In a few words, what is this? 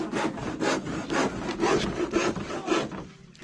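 handsaw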